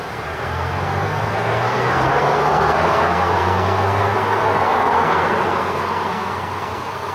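A motor vehicle passing by, its engine and road noise swelling to a peak about two and a half to four and a half seconds in and then fading away.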